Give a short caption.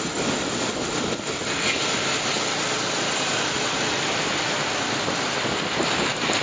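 Steady rush of wind and road noise from riding a motorcycle at speed, with wind buffeting the microphone.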